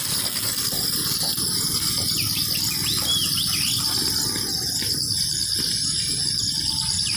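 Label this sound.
insects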